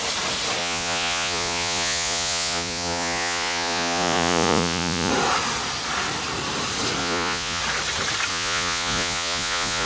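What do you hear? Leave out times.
High-pressure washer jet spraying water onto a car's bodywork and wheel: a steady, loud hiss of spray.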